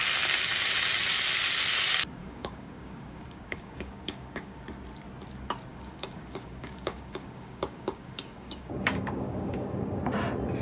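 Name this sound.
frying bacon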